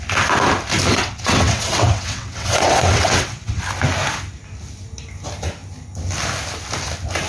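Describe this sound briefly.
Clear plastic stretch wrap crinkling and tearing in irregular bursts as it is slit with a box cutter and pulled off a cardboard parcel.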